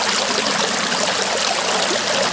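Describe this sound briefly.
Shallow stream running steadily over stones.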